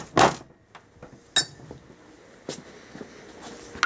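Small-engine flywheel set down on a workbench: two sharp knocks close together, then a short ringing metallic clink about one and a half seconds in and a faint knock after it.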